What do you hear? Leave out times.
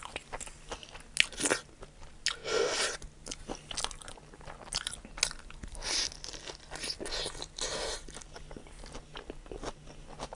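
Close-miked eating of a hot dog in a soft bun: repeated bites and chewing with frequent crunches.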